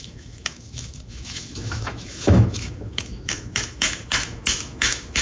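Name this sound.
transmission governor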